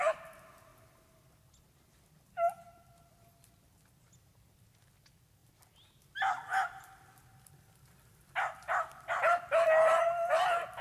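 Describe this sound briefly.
A pack of beagles baying on a rabbit's trail.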